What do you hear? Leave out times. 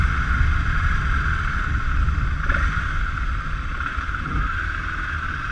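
Motorcycle riding at road speed: the engine runs under steady wind rumble on the camera's microphone.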